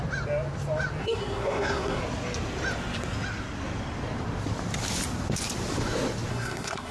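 Handling noises in a car's rear seat area: a sharp click about a second in, then knocks and rustling later on as a hand works the seatback pocket. Faint short chirps repeat every half second to a second underneath.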